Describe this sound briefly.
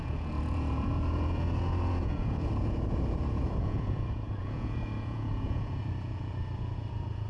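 1979 Yamaha XT500's single-cylinder four-stroke engine running under way, its pitch rising several times as the rider accelerates.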